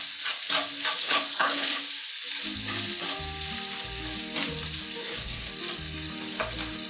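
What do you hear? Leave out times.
Sliced onions sizzling steadily in butter and olive oil in a non-stick wok.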